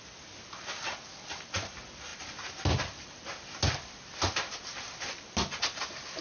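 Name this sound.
football kick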